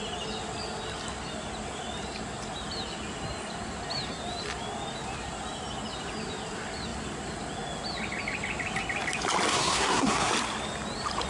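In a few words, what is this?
fish splashing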